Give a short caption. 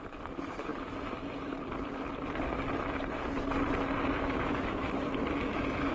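Wind buffeting the camera microphone and mountain bike tyres rolling over a dry dirt trail on a downhill run, with knocks and rattles from the bike over bumps.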